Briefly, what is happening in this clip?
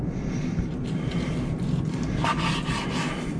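A long slicing knife saws back and forth through a rested smoked tri-tip on a wooden cutting board.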